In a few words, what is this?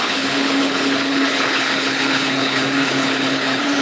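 mixer grinder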